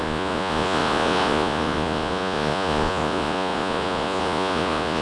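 Small Mediterranean waves breaking and washing up on a sandy shore, a steady surf hiss that swells slightly about one and a half seconds in, with wind buffeting the microphone.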